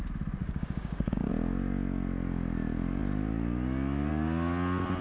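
KTM 125 Duke's single-cylinder engine through an Akrapovič exhaust pulling away at low revs, then accelerating. The revs rise, drop at an upshift about two and a half seconds in, and climb again before a second shift near the end.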